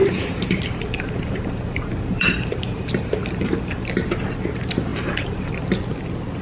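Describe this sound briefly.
People chewing pasta.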